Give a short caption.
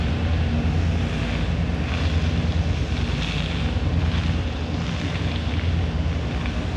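Pair of EMD GP39-2 diesel locomotives, turbocharged V12s, pulling a freight train away, heard as a steady low engine drone with a rougher hiss over it.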